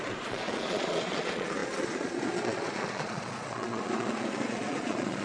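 Bachmann HO scale Origin James model locomotive running along the layout track, a faint steady whir of its electric motor and wheels on the rails.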